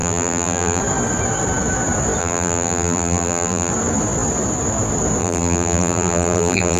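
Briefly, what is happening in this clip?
Steady high-pitched drone of insects, unbroken throughout, over a low outdoor hiss.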